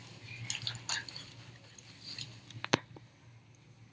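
Plastic bottle of soapy water and glitter being handled and shaken: faint sloshing and plastic crinkles, with one sharp click about three seconds in.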